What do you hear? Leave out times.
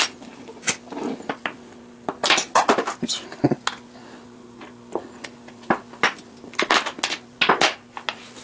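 Irregular metallic clicks and clinks of small machined aluminium parts, steel cap screws and an Allen key being handled and set down while a pneumatic fixture is disassembled.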